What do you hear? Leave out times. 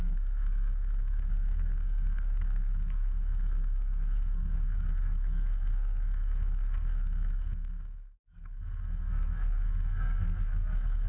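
Rotax 912 flat-four engine and propeller of an Ikarus C42 ultralight running at low taxi power, a loud steady drone.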